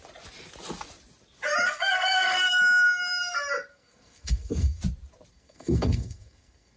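A rooster crowing once, a single drawn-out call of about two seconds that drops at the end. A few low thuds follow near the end.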